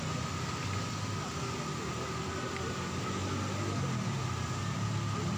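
Steady engine-like hum with a constant high whine running through it, with voices in the background.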